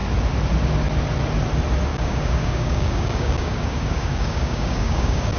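Steady rumble of city street traffic, with a few faint high squeals in the middle.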